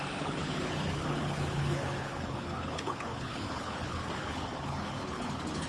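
Steady low engine rumble in the background, with a single click about three seconds in.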